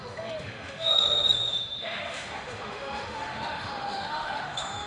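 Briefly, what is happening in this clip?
Handball bouncing on a hardwood gym floor amid players' shouts in a large hall.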